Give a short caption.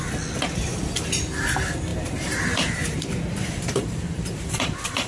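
Large knife chopping a tuna loin into chunks on a wooden chopping block: about a dozen sharp, irregular knocks as the blade goes through the flesh into the wood.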